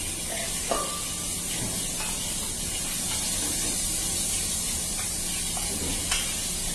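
Steady sizzling hiss of chicken frying in a pan, with a few faint clicks of a spoon against a ceramic bowl.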